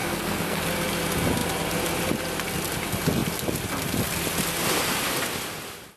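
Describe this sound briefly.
Chum salmon thrashing and splashing in a hauled-in set net, with a steady spatter of water and scattered small splashes, over a faint low hum.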